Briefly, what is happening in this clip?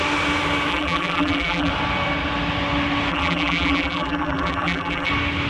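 Freight train rolling past.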